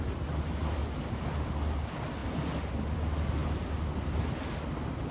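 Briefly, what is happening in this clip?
Steady low rumble of a Seine river cruise boat under way, with wind buffeting the microphone and a rushing hiss of air and water.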